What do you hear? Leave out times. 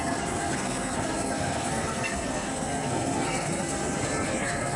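Toilet paper and kitchen towel converting line with nested embossing lamination running steadily: a continuous mechanical rush of noise with a constant hum-like tone, unchanging in pace.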